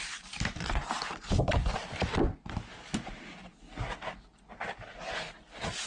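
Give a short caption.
Paper pages of a softcover art book being turned and flipped by hand: repeated irregular rustles and swishes.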